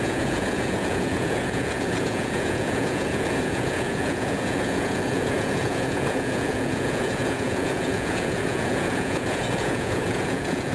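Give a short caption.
VR Class Dv12 diesel-hydraulic locomotive passing at full throttle.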